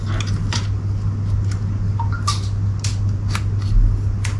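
Irregular small plastic clicks and taps as a scale-model plastic dashboard part is handled and a small wire connector is worked into it, over a steady low hum.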